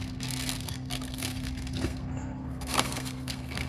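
Plastic parts bags and brown packing paper crinkling and rustling in irregular bursts as they are handled inside a cardboard box, the sharpest crackle a little before three seconds in. A steady low hum runs underneath.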